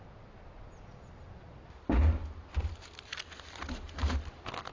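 Aluminium foil crinkling in irregular bursts as food is wrapped in it by hand. It starts suddenly and loudest about two seconds in, after faint outdoor ambience.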